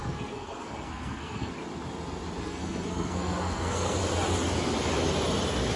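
Road traffic: vehicle engines and tyres rumbling, growing louder from about a second in and then holding steady.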